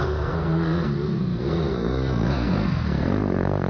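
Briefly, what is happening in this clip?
Off-road dirt-bike engines revving hard and unevenly as riders clamber over a big log obstacle, the pitch swinging up and down repeatedly with each throttle blip.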